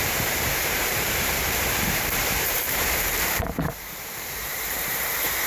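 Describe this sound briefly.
Steady rushing of a waterfall and creek.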